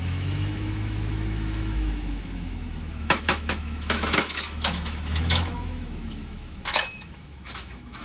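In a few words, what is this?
hand tools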